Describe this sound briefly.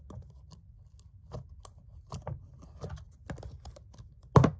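Red slime being pressed, squeezed and stretched by hand, giving irregular sticky pops, clicks and crackles.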